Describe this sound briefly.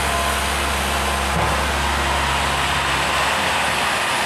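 Tracked hydraulic excavators' diesel engines running steadily on a demolition site.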